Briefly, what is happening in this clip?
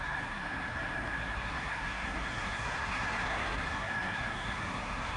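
F-16 Fighting Falcon jet engines running at low power on the runway.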